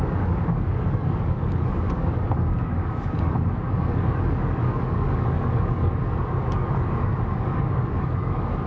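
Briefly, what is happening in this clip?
Steady road noise inside a car's cabin while driving at freeway speed: a low, even rumble of tyres and engine.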